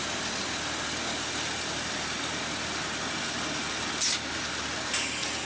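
Stone-coated roof tile roll forming machine running with a steady mechanical drone and low hum, with two sharp knocks about four and five seconds in.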